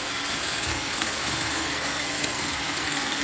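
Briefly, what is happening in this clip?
Roomba 800-series robot vacuum running on a hardwood floor: a steady whirring hiss from its motor and brushes, with a faint hum.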